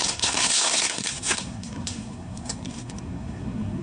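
Trading card pack wrapper crinkling and cards being handled for about two seconds, then the crinkling stops and a faint, steady low hum is left.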